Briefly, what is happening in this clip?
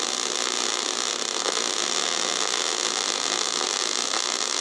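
MIG (gas metal arc) welding arc running continuously while a bead is laid, a steady crackling sizzle with no breaks.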